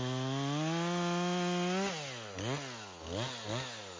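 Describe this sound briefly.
Poulan Pro PR5020 50cc two-stroke chainsaw cutting through a pine log, the engine held at steady high revs under load with a few brief dips in pitch.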